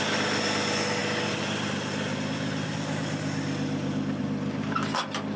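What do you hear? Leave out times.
1967 Ford F250's inline-six engine idling steadily through a rotted-out muffler.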